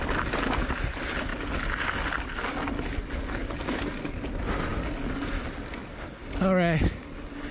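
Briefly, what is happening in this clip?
Electric mountain bike ridden over dry, rocky dirt singletrack: a constant rush of tyres on dirt and wind, broken by frequent knocks and rattles from the bike over rocks, with a low steady hum from the pedal-assist motor.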